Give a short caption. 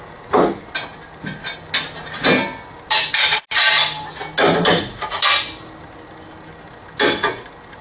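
Metal hang bars being hooked onto a wood-panelled display rack: a string of irregular sharp knocks and clacks, some with a short metallic ring, with a few pauses between.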